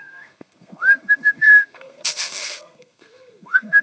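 A person whistling the same short call three times, each a quick rising note into a high held tone broken into rapid pips, as a call to the springer spaniels. Between the second and third call comes a brief rush of hiss.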